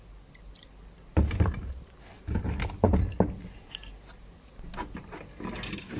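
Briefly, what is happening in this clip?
Water splashing and dripping in an electrolysis rust-removal bath as the rust-crusted steel brake disc used as the sacrificial anode is lifted out of the brown electrolyte.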